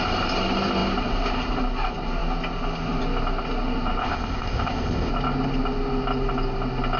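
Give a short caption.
In-cabin sound of a Seat Leon Supercopa MK1 race car's turbocharged four-cylinder engine driven hard. Its pitch climbs and drops again and again with gear changes and braking, over loud road and cabin noise with scattered sharp clicks and rattles.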